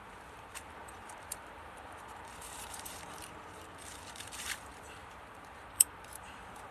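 Scattered small clicks and rattles of rope ascenders and climbing gear as a climber jugs up a fixed rope, with one sharp click about five and a half seconds in, over a steady rushing noise.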